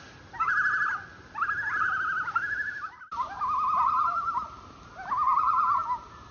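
Common loon tremolo calls: short runs of a rapidly wavering, laughing call repeated several times, a little lower in pitch after a brief break about three and a half seconds in.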